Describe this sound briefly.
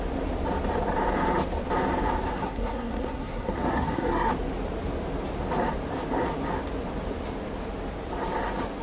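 A pencil scratching on paper in clusters of short, quick strokes with brief pauses between them, as a portrait's eye is drawn and shaded.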